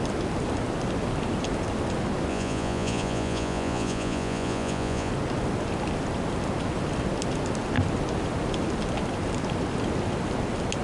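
Underwater ambient noise picked up during a spearfishing dive: a steady hiss with scattered faint clicks and crackles, a sharper knock about two-thirds of the way through and a sharp click near the end.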